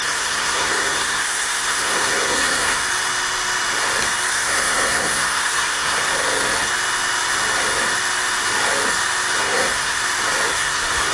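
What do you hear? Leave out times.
Electric drill motor spinning a small gun screw clamped in its chuck, running steadily with a rhythmic pulsing over its whine.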